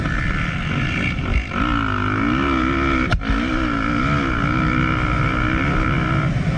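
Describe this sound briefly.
Motocross dirt bike engine heard from on board, revving up and falling back again and again as the bike rides the dirt track.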